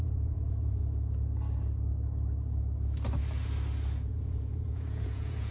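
Maserati Ghibli S twin-turbo V6 idling steadily, a low even rumble heard from inside the cabin. A single click sounds a little over two and a half seconds in.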